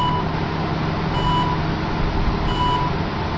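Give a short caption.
Film-leader countdown beeps.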